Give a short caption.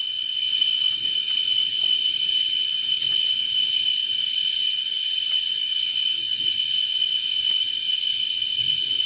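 Steady, high-pitched drone of a tropical rainforest insect chorus.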